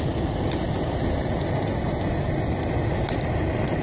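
Campfire crackling with a few sharp pops, over the steady hiss and roar of gas canister camp stoves burning.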